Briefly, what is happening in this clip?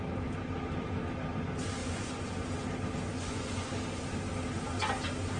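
Steady electrical hum of an induction cooktop.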